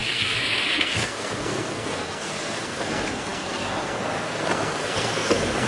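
Water splashing up around a log flume boat as it runs out of a chute into the water, the spray loudest for about the first second, then water rushing steadily along the flume channel around the boat.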